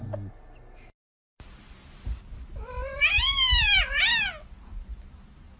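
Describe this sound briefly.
A cat makes a quick run of about seven short, falling chirps.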